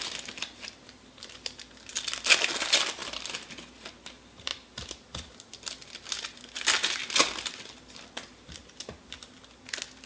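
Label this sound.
foil wrapper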